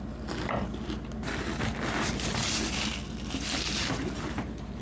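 Crispy chicharon chips crunched while being chewed close to the microphone, a string of irregular crackly bursts.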